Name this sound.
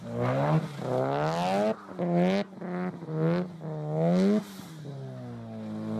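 car exhaust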